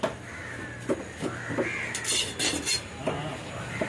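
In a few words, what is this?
knife chopping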